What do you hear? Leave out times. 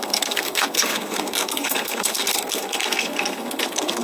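Hands working the plastic airbox and air filter of a motorcycle: a rapid, irregular run of light plastic clicks and taps.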